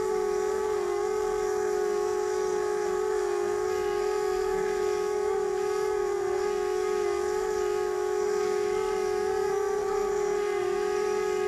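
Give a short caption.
Brushless motors and propellers of a 250-size quadcopter hovering in GPS hold, heard through its onboard camera: a steady whine whose pitch wavers slightly as the motors hold position.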